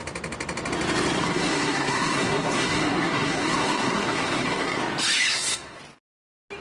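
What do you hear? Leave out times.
A walk-behind road-works machine working the road surface.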